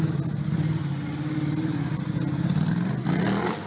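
Motorcycle engine running, its pitch wavering slightly. Near the end there is a brief clatter as the bike goes over.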